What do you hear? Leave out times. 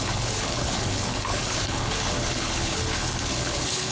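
Sliced carrots, onion and green bell pepper sizzling in oil in a frying pan as they are stir-fried with a wooden spoon, a steady hiss broken by a few light clicks.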